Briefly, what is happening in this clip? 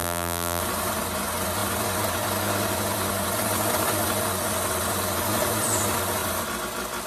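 Belt sander running steadily, its abrasive belt grinding down a plastic toy figure held against it.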